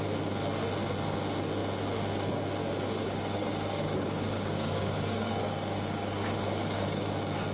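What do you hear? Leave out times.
Steady mechanical hum of kitchen equipment: a low drone with several steady tones above it.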